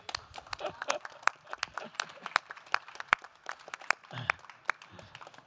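An audience applauding, with distinct, scattered hand claps, one of them from a man on stage clapping along. A few voices and laughter are briefly mixed in.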